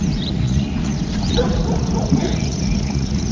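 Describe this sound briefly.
Birds calling and chirping in the background, short scattered calls throughout.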